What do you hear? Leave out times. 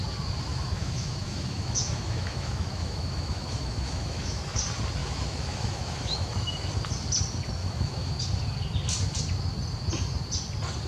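Outdoor ambience: a steady high-pitched insect drone, with short bird chirps scattered through it over a low steady rumble.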